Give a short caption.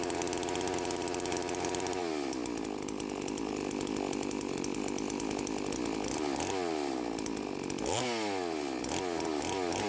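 Neo-Tec F380 two-stroke chainsaw running on its first start and heat cycle.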